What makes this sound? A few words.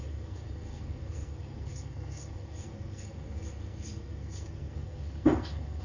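engine parts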